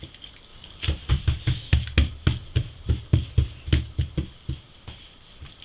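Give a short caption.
Hands working a thin sheet of msemen dough on a wooden tabletop, rolling it up.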